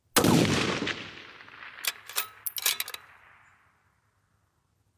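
A single shot from a .308 Winchester bolt-action precision rifle fitted with a muzzle brake, the report dying away over about two seconds. It is followed by a few quick metallic clicks as the bolt is worked to eject the case and chamber the next round.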